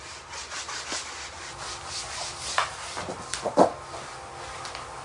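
A dancer's hands, knees and feet brushing and sliding across a wooden floor, with light thumps about two and a half and three and a half seconds in, the second the loudest.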